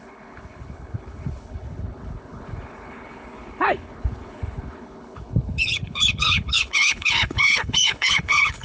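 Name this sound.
hawk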